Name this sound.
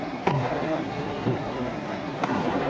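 fireworks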